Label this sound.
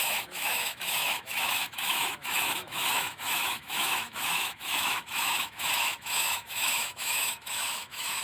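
hand saw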